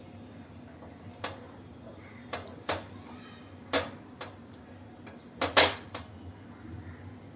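Metal kitchen tongs clacking against a gas stove's pan support and burner while turning an eggplant that is roasting over the flame. The sharp metallic clacks come scattered, the loudest near six seconds in, over the low steady hiss of the gas flame.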